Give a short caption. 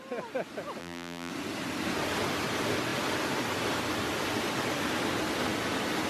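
Henrhyd Falls' 90-foot cascade plunging into its pool, heard from the cave behind the falling water.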